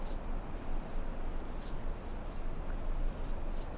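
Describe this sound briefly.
Outdoor water ambience.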